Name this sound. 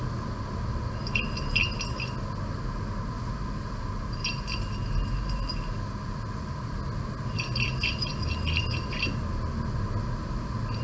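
glass flask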